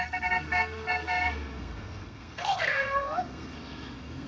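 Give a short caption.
Several short horn beeps in quick groups.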